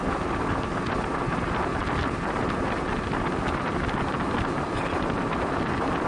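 Steady wind buffeting the microphone of a speedboat under way, mixed with the rush of the hull through the water and many brief splashes or gusts.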